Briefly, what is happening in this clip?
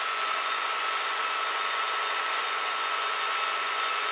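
Fire apparatus engine and pump running steadily at a fire scene, a constant mechanical drone with a steady high whine over it.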